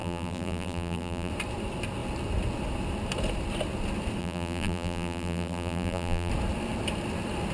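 Steady low rumble of wind on the microphone and tyres rolling on asphalt during a bicycle ride, with a few faint sharp ticks scattered through it.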